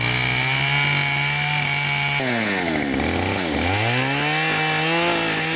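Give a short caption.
Gas chainsaw revving up and down several times.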